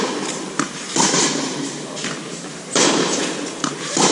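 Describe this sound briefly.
Tennis rally: tennis balls struck by rackets strung with Signum Pro Firestorm, with ball bounces between, each sharp hit echoing in a large indoor hall.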